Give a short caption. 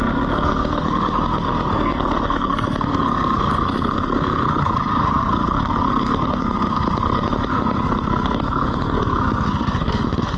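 Beta Evo 125 two-stroke trials motorcycle engine running continuously. The throttle is worked gently, so the engine note rises and falls a little without hard revving.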